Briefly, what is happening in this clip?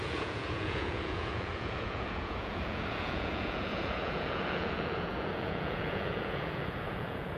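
Jet airliner passing low overhead: a loud, steady roar and rumble of its engines.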